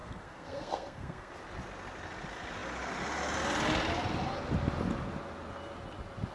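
Riding noise from a Wolf X Pro electric scooter on a city street: wind rushing over the microphone, tyre and road noise, and short knocks as the scooter goes over bumps. An oncoming car swells past and fades about halfway through.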